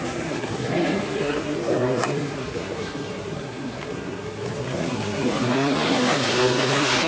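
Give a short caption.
BMW M cars' engines revving and pulling away.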